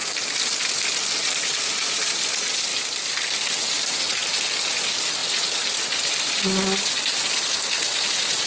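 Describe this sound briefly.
Rain falling in a soft steady hiss.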